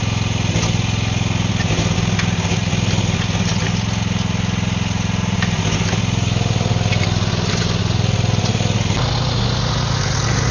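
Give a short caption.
Diggit EM15 mini excavator's engine running steadily under work, its drone rising and falling slightly as the load changes.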